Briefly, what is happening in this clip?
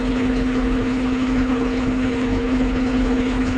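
A tractor engine running steadily under load, driving a forage harvester that is chopping standing maize for silage: a steady machine hum. Heard from inside the tractor cab.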